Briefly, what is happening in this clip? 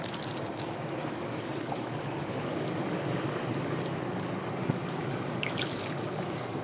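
Calm sea water washing and trickling among shore rocks and tide pools: a quiet, steady wash with scattered small splashes and drips.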